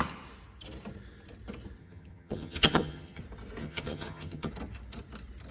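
Scattered light clicks and rattles of a plastic carbon-look honeycomb grille being handled and pressed into place in a car's front bumper, with one sharper click about two and a half seconds in.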